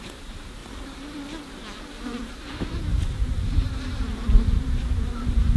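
Worker honey bees buzzing in flight, a wavering hum. A low rumble grows louder from about halfway.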